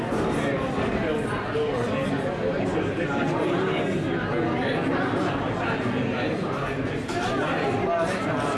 neoscenes: Royal Exchange on Sunday